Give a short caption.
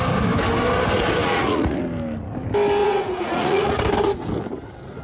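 Drift cars' engines revving high, the pitch swinging up and down as the drivers work the throttle, over the hiss of spinning tyres.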